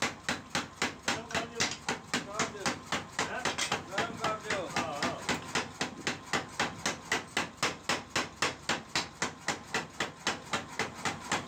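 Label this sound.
power hammer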